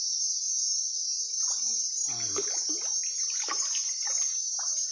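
Steady high insect chorus with irregular splashing of water from about two seconds in, as a hooked baung catfish struggles at the surface.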